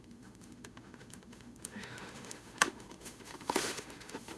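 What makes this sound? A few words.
packaging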